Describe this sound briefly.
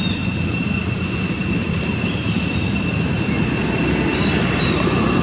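Steady outdoor traffic noise.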